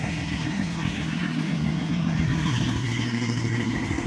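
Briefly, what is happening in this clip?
Engine running steadily to drive a boom sprayer's high-pressure pump.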